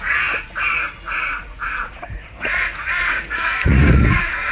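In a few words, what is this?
fowl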